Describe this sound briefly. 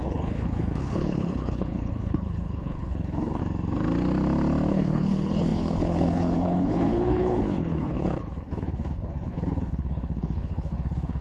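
Dirt bike engine revving hard under load on a hill climb over another engine's steady running.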